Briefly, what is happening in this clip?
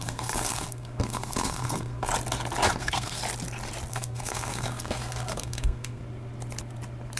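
Foil trading-card pack wrappers crinkling and tearing as packs are handled and opened, in irregular crackles throughout. A steady low hum runs underneath.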